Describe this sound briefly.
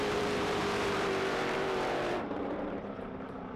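Drag-racing V8s at the starting line.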